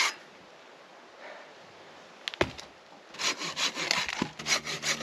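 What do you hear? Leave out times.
Folding hand saw cutting through a felled conifer log in fast back-and-forth strokes.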